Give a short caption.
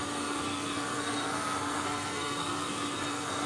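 2004 Hoover Conquest C1800 upright vacuum cleaner running steadily while pushed back and forth over carpet: a constant motor hum under a rush of air that swells and eases with each push-and-pull stroke.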